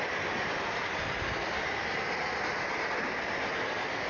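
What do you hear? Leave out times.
Spirit Box sweeping through radio frequencies: a steady, loud rush of radio static that switches on abruptly just before and runs without a break.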